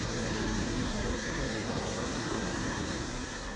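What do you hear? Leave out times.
Surf breaking and washing up the beach, with wind on the microphone.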